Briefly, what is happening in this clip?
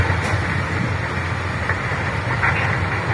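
A construction vehicle's reversing alarm beeps repeatedly.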